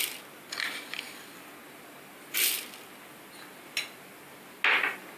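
Granulated sugar spooned into a plastic mixer-grinder jar over soaked almonds: several short bursts of grains hitting the jar, with a light click or two of the spoon.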